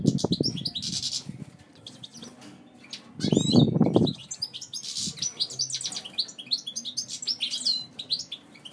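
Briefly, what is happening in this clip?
European goldfinch singing.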